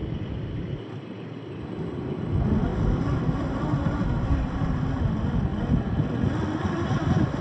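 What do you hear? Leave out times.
Electric 1/10-scale RC crawler running: its 540 brushed motor and geartrain whine, rising and falling with the throttle, over the rumble of tyres on rough ground.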